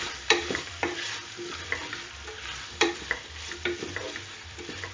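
Wooden spoon stirring cubed potatoes, onions and tomatoes frying in a metal pressure cooker pot, with irregular knocks and scrapes against the pot, some with a short metallic ring, over a light sizzle.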